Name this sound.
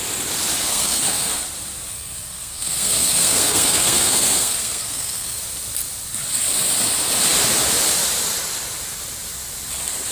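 ocean waves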